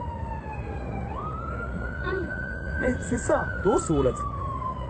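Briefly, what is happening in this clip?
A siren wailing.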